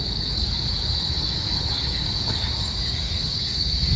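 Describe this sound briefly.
Steady high-pitched chorus of insects over a low rumbling background.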